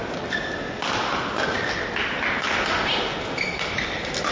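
Badminton court sounds between points: scattered sharp taps and thuds, with a few short high squeaks of court shoes on the court mat, in a reverberant hall.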